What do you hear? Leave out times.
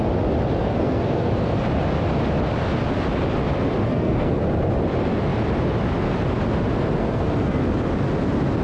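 Modified Yamaha FX Cruiser SVHO jet ski's supercharged engine held at wide open throttle, about 9400 rpm on roughly 21.5 psi of boost, pulling hard as the craft gathers speed. The engine blends with wind rushing past into one loud, steady roar.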